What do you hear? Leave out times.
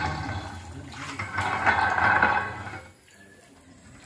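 Water splashing and running off a wet sheet of raw rubber as it is pressed through the rollers of a rubber-sheeting roller.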